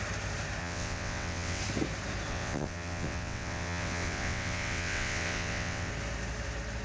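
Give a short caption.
A motor vehicle being driven.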